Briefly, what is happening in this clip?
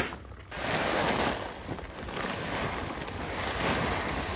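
Chickpea seed pouring from a jute sack onto a heap on a tarp, a steady rushing hiss that comes in surges as the sack is shaken out.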